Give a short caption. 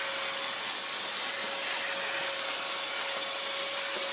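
Schulz Elektro 1400-watt wet-and-dry vacuum running steadily: an even, loud rush of air with a constant whine as its hose nozzle sucks crumbled acrylic putty and dust off a wooden workbench.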